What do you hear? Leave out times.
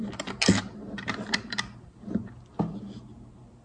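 Irregular plastic clicks and scrapes as rubber-treaded wheels are worked and pushed by hand onto the axle rods of a plastic toy rover base.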